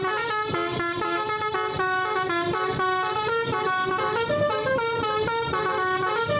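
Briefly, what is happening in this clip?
Indonesian tour bus telolet horn, a bank of electric air-horn trumpets, playing a fast, unbroken tune of short stepping notes. It is loud and runs without a pause.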